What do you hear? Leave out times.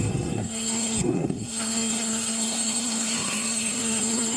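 CNC router spindle running at high speed with a small end mill milling aluminium: a steady machine whine made of several held tones over a cutting noise.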